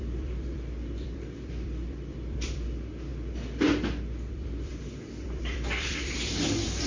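A single sharp knock about three and a half seconds in, with a fainter click shortly before it, over a steady low hum. A soft hissing rustle rises near the end.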